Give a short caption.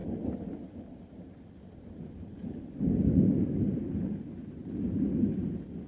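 Thunderstorm: rolling thunder rumbles again and again over steady rain.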